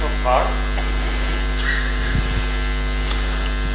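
Steady low electrical mains hum, with a faint voice briefly audible about half a second in.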